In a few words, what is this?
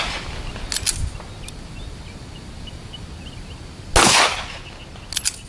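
pistol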